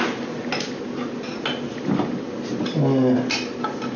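Scattered light metallic clinks and knocks as an LT77 gearbox's top cover is worked up off its locating dowels.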